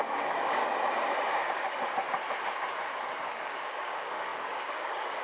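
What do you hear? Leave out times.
Class 60 diesel locomotive hauling a long train of oil tank wagons past at close range.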